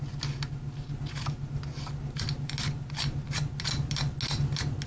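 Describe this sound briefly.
Light metallic clicks and ticks as a knurled switch cap is screwed onto the threads of a metal box-mod tube.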